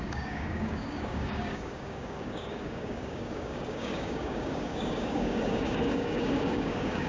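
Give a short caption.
Budapest trams, including old Ganz UV cars, rolling past on the rails, with steady running noise and wheel squeal on the curved track.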